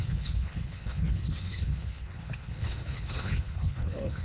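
Macaque chewing a piece of cucumber, with scattered crunches, over a steady high insect trill and a low rumble.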